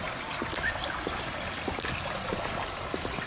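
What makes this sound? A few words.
footsteps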